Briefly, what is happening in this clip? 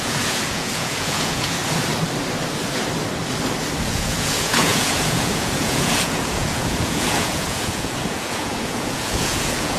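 Gusty wind buffeting the microphone over choppy river water, with waves slapping and splashing.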